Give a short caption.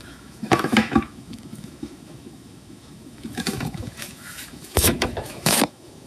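Handling noise of a camera moving close against a wooden drawer: scattered rustles.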